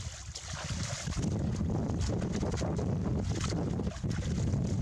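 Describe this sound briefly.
Muddy water splashing and sloshing as people thrash their hands through a shallow ditch grabbing for fish, over a heavy rumble of wind on the microphone.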